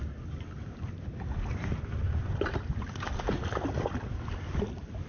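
Wind buffeting the microphone and water lapping, with scattered light clicks and knocks through the middle as a baitcasting rod and reel are worked.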